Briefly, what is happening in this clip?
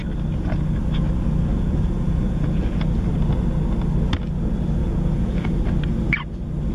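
Transport for Wales Class 158 diesel multiple unit heard from inside the carriage while under way: the steady rumble and drone of its underfloor diesel engine and wheels on the rails, with short clicks and knocks here and there.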